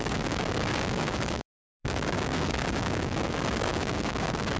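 Tornado wind blasting a surveillance camera's microphone: a loud, distorted rushing noise with no tones in it. About one and a half seconds in it cuts out completely for a split second, a dropout in the recording.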